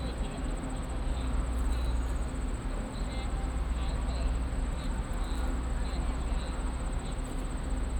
Ruifang Station, 瑞芳區, New Taipei City - In the train station platform
In the train station platform, Traveling by train, Train arrival platform
Sony PCM D50+ Soundman OKM II